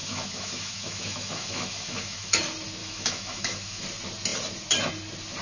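Onions and ginger–green-chilli paste sizzling in ghee in a stainless-steel kadhai while a spatula stirs and scrapes them. Several sharp knocks of the spatula against the pan come in the second half.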